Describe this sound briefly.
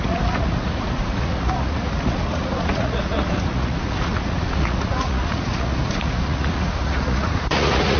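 Krka waterfalls.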